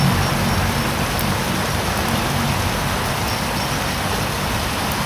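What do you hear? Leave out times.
Steady hiss of rain falling.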